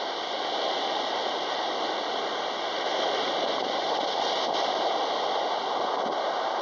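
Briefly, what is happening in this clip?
Sea waves breaking and washing up a pebble beach in a steady rush of surf.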